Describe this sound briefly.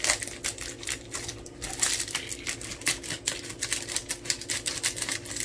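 Scissors snipping through a plastic mailer bag, a run of irregular crisp snips with the plastic crinkling as it is handled.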